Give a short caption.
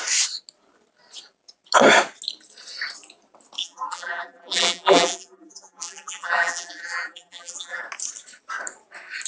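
Close-up eating sounds of rice and aloo keema being eaten by hand: irregular chewing and wet mouth smacks.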